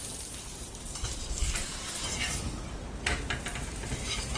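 Oil sizzling under a green gram chapati frying on a hot tawa, while a flat spatula presses and spreads it, scraping the pan a few times.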